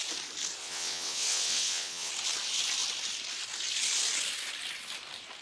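Inovik cross-country skis gliding in classic ski tracks on snow: a loud swishing hiss that swells with each stride, about every second and a half, easing off near the end.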